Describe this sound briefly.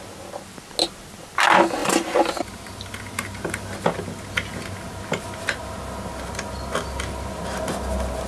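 Small clicks and scratches of hands handling stripped mains wires and the plastic casing of a Sonoff Basic Wi-Fi switch while fitting the wires into its terminals.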